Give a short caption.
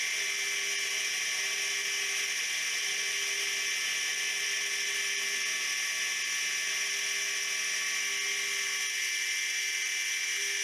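A milling machine running.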